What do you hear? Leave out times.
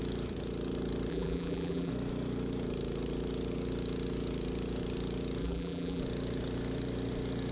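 Craftsman snowblower's small engine running steadily under load while it chews through deep snow and throws it out the chute.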